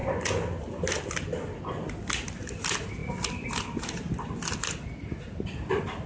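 A plastic 3×3 puzzle cube being twisted by hand: quick, irregular clicks and clacks as its layers snap round, the loudest about two and a half seconds in.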